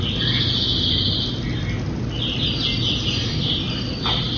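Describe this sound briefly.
Small birds chirping repeatedly in short high calls, some as rapid trills, over a steady low hum.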